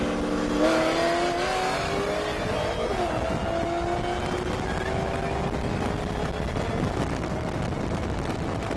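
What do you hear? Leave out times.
Car engine pulling hard at full throttle, its note climbing slowly and steadily through a long gear, under heavy wind and road noise at speed.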